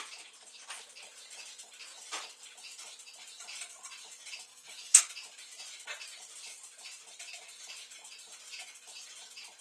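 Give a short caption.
Brass wheels and arbors of a Gustav Becker tall clock movement clinking and scraping against the brass plate as the movement is put together by hand. The sound is a run of light scattered clicks and taps, with a few louder handling clatters.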